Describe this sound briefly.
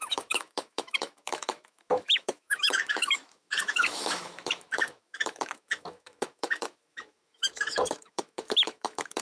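Basketball bouncing and knocking on a driveway in quick, irregular hits, with short high squeaks from sneakers scuffing the pavement.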